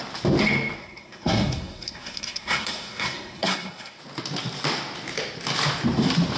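Footsteps with irregular knocks and scrapes on a hard surface. The loudest is a thump about half a second in, followed by a short squeak.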